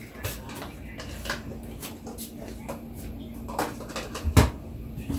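Scattered light clicks and knocks of household handling, with one louder knock a little before the end, over a faint steady hum that starts about a second in.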